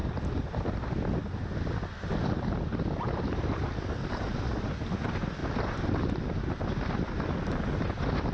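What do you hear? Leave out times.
Wind buffeting the microphone of a camera on a moving motorcycle: a loud, steady rushing noise, heaviest in the low end, that covers any engine or road sound.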